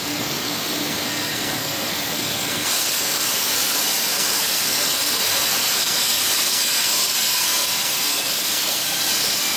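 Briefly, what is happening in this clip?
E-Chan ETC-86S double-end cutting and milling machine running.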